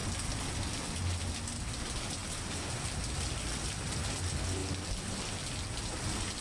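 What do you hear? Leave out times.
Steady rain falling on trees, grass and pavement, an even hiss throughout, with a low rumble coming and going underneath.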